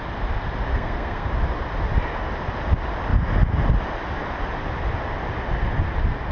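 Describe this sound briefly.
Wind buffeting the microphone of a camera riding on a moving bicycle: a loud, gusty low rumble that rises and falls throughout, with a steady hiss of tyres rolling on asphalt beneath it.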